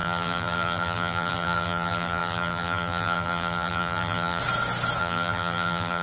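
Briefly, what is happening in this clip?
Metal lathe running steadily as a boring bar cuts the cylinder bore in a VW engine case half spinning on the faceplate. It makes an even hum with a steady higher whine and high hiss, unchanging throughout.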